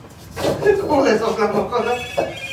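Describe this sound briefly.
People talking over a stone pestle crushing and grinding nuts with salt in a volcanic-stone molcajete.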